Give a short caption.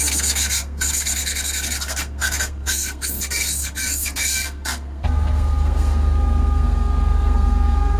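WD-40 aerosol hissing in short bursts onto a squeaking steering column as the wheel is worked back and forth.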